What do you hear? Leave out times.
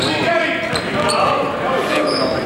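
Live indoor basketball play: a basketball bouncing on a hardwood floor, sneakers squeaking, and players shouting indistinctly, all echoing in a large gym.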